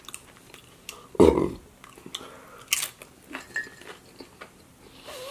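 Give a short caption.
Close-miked chewing of a forkful of a Chipotle burrito bowl.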